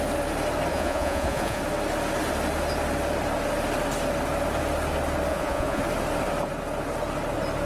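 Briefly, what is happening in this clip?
A canal cruiser's engine idling steadily with a constant hum, mixed with water rushing and churning into the lock chamber through the open sluices as the lock fills.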